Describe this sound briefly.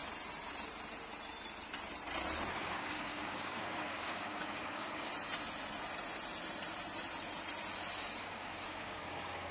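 DT-75 crawler tractor's diesel engine running while the tractor drives off on its tracks, freshly repaired and not yet fitted with its guards and side panels.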